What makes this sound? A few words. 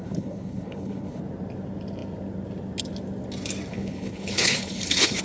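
foil wrapper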